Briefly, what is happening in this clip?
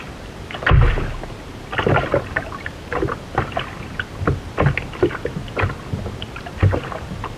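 Choppy water slapping against the hull of a race boat that is sitting nearly still: irregular knocks and thumps at uneven spacing, heard through a camera mounted on the deck.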